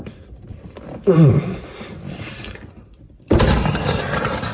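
Fuel line pulled off a 1988 Isuzu Trooper's fuel pressure regulator: about three and a half seconds in, pressurized fuel bursts out with a sudden loud rush that fades over a second or so. A brief falling squeak comes about a second in.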